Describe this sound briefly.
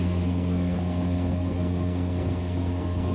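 A 4 hp two-stroke Yamaha outboard on a kayak running at high speed with a steady, even engine note over the rush of the wake.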